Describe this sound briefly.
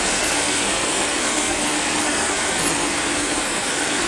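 Optical fibre cable production line machinery running.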